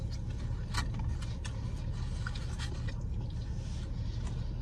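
Pizza being chewed with scattered soft mouth clicks and smacks, over a steady low rumble of the car's cabin.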